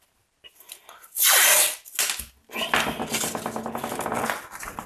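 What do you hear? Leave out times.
Green painter's masking tape being pulled off the roll and torn in strips. Several short, quiet pulls come first.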